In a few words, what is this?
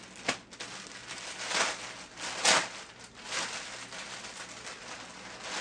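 plastic bag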